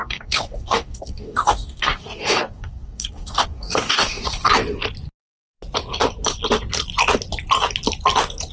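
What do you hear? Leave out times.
Close-miked crunching and chewing of crisp food.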